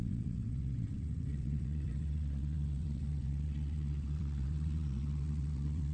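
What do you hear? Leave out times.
Tractor engine running at a steady speed, a low even drone that holds the same pitch and loudness throughout.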